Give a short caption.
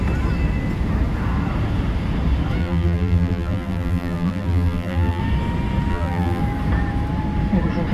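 Cabin noise of a Boeing 777-300ER taxiing after landing: a steady low rumble from the engines at idle and the wheels rolling, with faint passenger voices in the background.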